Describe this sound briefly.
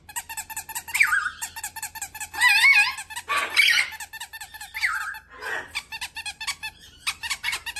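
Rubber squeaky toy squeezed over and over in quick runs of short squeaks, with a few longer wavering squeals in between.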